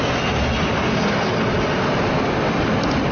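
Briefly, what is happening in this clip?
Jet airliner's engines running at high power, a loud, steady rushing roar.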